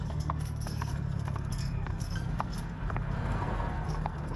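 Team of two Belgian draft horses walking on asphalt, their hooves clip-clopping in a quick, uneven run of sharp hoofbeats over a low steady rumble.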